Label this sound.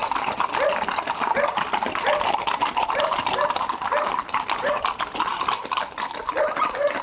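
horse hooves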